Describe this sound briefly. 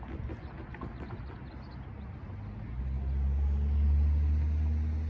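A road vehicle driving past close by.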